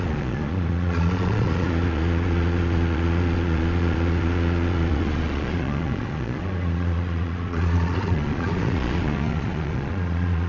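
A new DigiTrac PP51i 60 hp tractor's diesel engine is revved up from idle and held high for a few seconds. It then drops back down and is revved up and down once more.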